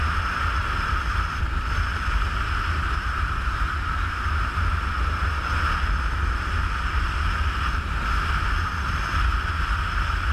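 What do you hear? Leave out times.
Steady rush of wind and low road rumble on the microphone of a camera riding on a moving motorcycle at road speed.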